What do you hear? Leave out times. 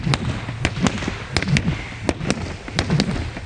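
A pair of rattan Kali sticks striking a BOB training dummy over and over in fluid angle-one and angle-four strikes.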